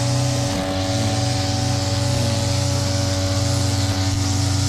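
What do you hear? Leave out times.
Backpack brush cutter with a flexible drive shaft, its engine running steadily at high speed while the spinning nylon line cuts through grass with a steady hiss.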